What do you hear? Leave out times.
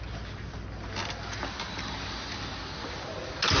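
A steady low hum.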